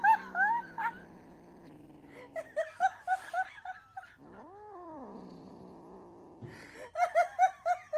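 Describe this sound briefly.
Kitten growling in long low stretches and giving rapid strings of short, high yowls while gnawing and tugging a rope toy.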